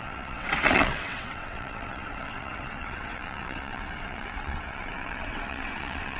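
Heavy vehicle engine idling steadily, with a brief rushing burst about half a second in.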